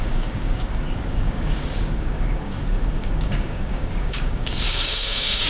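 A few separate computer-mouse clicks, then a breathy hiss of just over a second about five seconds in, like a breath let out near the microphone.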